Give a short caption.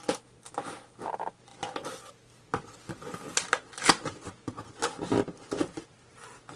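Scissors cutting through the packing tape on a cardboard shipping box, with the cardboard being handled and pulled open.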